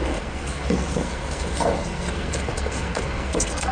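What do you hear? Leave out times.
A chef's knife chopping garlic, chili and celery on a plastic cutting board: scattered, irregular taps of the blade on the board.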